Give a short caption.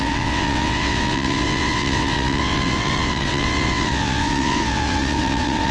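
GEPRC Cinelog 35 cinewhoop FPV drone's motors and ducted propellers whining steadily, the pitch wavering up and down with throttle, over a rushing noise of prop wash and wind.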